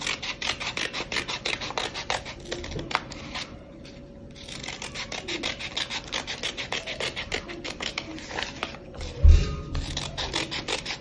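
Scissors cutting through folded paper in a run of quick, scratchy strokes, with a short pause about three and a half seconds in and a dull thump late on.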